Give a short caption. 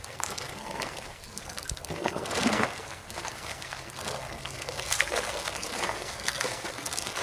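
Running water splashing and gurgling unevenly.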